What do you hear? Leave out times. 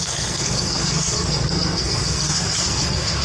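Insects trilling steadily in forest, a high, evenly pulsing buzz, with a few faint clicks scattered through it.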